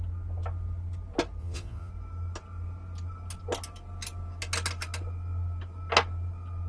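Cardboard jigsaw puzzle pieces clicking and tapping on a tabletop as they are handled and pressed into place, in irregular small clicks with a quick cluster of them about halfway through. A low steady hum and faint held tones run underneath.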